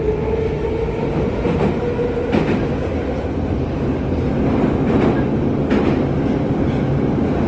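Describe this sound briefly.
81-717.5P metro train accelerating away from a station, heard inside the car.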